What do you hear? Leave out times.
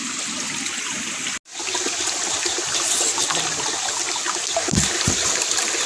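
A small rocky stream trickling steadily.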